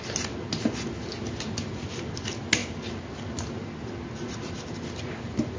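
Serrated kitchen knife slicing through ripe tomatoes held in the hand, with a few sharp clicks as the blade comes through and pieces drop into a metal bowl; the loudest click is about two and a half seconds in.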